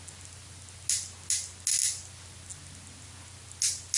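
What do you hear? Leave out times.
Spark plugs on a bench-test dual CDI ignition with two coils, snapping as they are fired by hand: sharp, irregular clicks, some single and some in quick groups.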